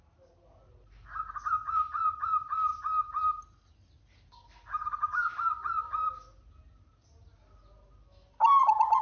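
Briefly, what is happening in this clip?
Silver zebra dove (perkutut) cooing loudly in repeated phrases of quick staccato notes.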